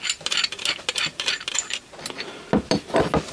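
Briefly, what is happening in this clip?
Steel tools being handled: a quick run of light metallic clicks and clinks.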